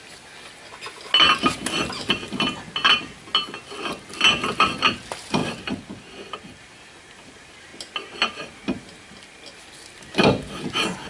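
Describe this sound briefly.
Metal brake hardware clinking and scraping as the caliper bracket and its bolts are handled and fitted at a car's front wheel hub. The clicks come in scattered clusters with quiet gaps between them.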